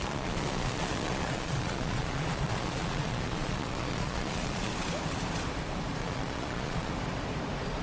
East Lighthouse, Battery Parade, Whitby, UK - east pier ... outgoing tide ...
east pier ... outgoing tide ... lavalier mics clipped to T bar on fishing landing net pole ...